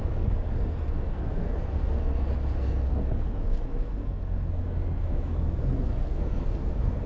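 Ford Mustang's engine and tyre noise heard from inside the cabin while driving, a steady low rumble that swells briefly about two and a half seconds in.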